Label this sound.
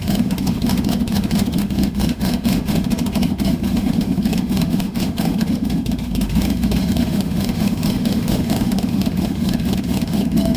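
car engine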